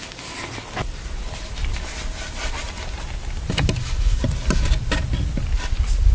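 Light knocks and scrapes of a fired clay basin being set down and shifted on stones and ash, over a low rumble. The knocks come thickest from about three and a half seconds in.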